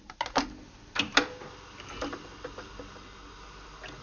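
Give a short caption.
A vinyl record being handled and set on a turntable: scattered light clicks and knocks of the disc and turntable parts.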